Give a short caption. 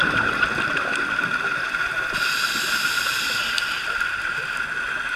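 Scuba diver breathing through a regulator, heard underwater: a short hiss on each inhalation and a rumbling rush of exhaust bubbles on each exhalation, about four breath cycles. A steady high whine runs under the breathing.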